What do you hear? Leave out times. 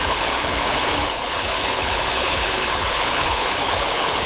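Handheld hair dryer running steadily on a high setting with a concentrator nozzle fitted, blowing hot air through hair that is being dried over a large round brush.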